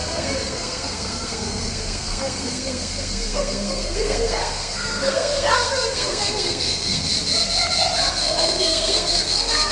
mosque Lapta Cami - children in mosque
3 August 2017, ~15:00